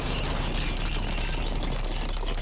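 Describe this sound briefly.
Jet airliner flying low overhead: its engines grow louder as it approaches.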